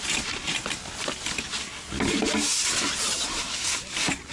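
A sheet of plywood being handled and slid under a folding camp cot's canvas: scattered wooden knocks, scrapes and fabric rubbing, with a louder stretch about two seconds in.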